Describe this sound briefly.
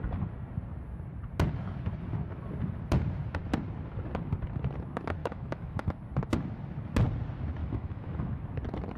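Aerial fireworks going off.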